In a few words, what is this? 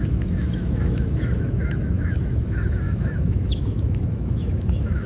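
wind and birds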